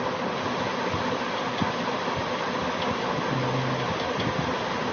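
Steady background hiss and room noise, with a brief low hum about three and a half seconds in.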